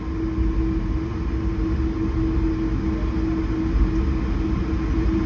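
Steady airliner cabin noise inside an Airbus A220-100: a low rumble with one constant hum running through it.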